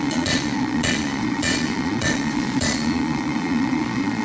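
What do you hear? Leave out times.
Hand hammer striking a red-hot steel bar on an anvil, forging a hammer eye drift.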